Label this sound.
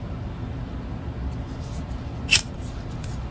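lighter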